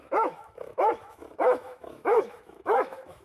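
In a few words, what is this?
dog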